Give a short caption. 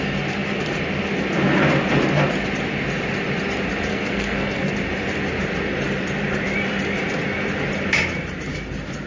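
Barber scissors cutting short hair over a comb, with the comb working through the hair, against a steady low background hum.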